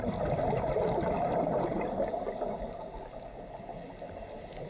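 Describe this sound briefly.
Scuba diver breathing through a regulator underwater.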